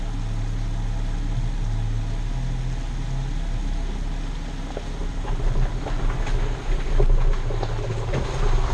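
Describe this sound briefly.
Off-road vehicle driving slowly on a dirt-and-gravel trail, heard from a camera mounted outside by the tyre: steady engine drone with mud tyres crunching and knocking over stones.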